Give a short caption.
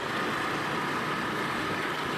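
Motorcycle taxi running along a rough dirt road, heard from the pillion seat: steady engine and road noise. It is a run of short clips that cut abruptly from one to the next, with the level jumping up and down at each cut.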